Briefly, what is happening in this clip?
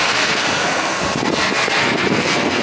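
Wet city pedestrian street ambience.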